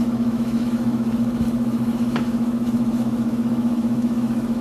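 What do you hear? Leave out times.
Steady low electrical hum from a motor or appliance, unchanging throughout, with a few faint taps of a silicone spatula against the skillet as scrambled eggs are stirred.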